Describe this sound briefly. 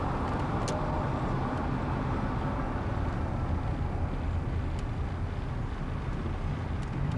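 A car driving in city traffic: steady low engine and road noise.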